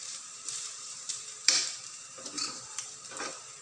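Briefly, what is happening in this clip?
Metal spatula scraping and clinking against a stainless steel wok as fried rice is stirred and tossed, in irregular strokes over a low frying sizzle.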